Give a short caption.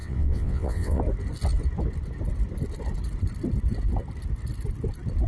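Wind rumbling and buffeting on the microphone of a camera moving along an asphalt road, gusting irregularly, with a faint steady high tone underneath.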